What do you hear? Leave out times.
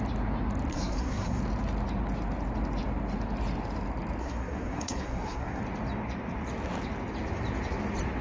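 Outdoor ambience: a steady low rush of air with faint, short bird chirps here and there.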